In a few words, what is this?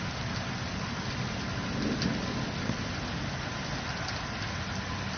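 thunderstorm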